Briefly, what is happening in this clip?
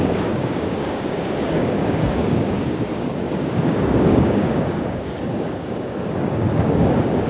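Ocean surf breaking on a sandy beach.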